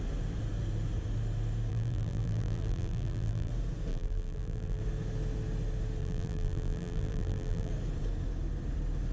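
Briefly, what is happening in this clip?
A 1989 Chevrolet Chevette 1.6 SL's four-cylinder engine being driven, heard from inside the cabin over steady road noise.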